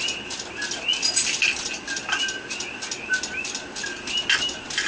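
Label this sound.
bird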